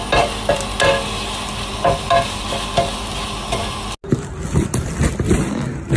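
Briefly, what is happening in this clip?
Beaten eggs sizzling in a Thermos KFH-series non-stick frying pan while a spatula stirs and scrapes them, with frequent sharp taps of the spatula against the pan.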